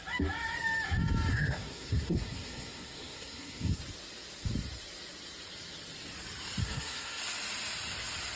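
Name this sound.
frying food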